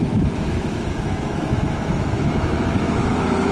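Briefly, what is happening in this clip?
A city transit bus driving past.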